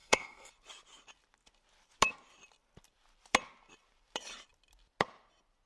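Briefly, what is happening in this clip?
Knife chopping on a cutting board: about five hard, unevenly spaced single strikes, with lighter scraping and knocking between them.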